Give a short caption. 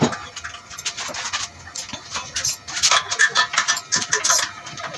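Irregular light metal clicks, knocks and rattles as the steel parts and hanging chain of a home-built band saw mill are handled.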